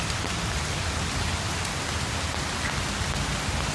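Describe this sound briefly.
Steady rain falling on a river and the leaves around it, with scattered sharper drops ticking close by on the umbrella overhead.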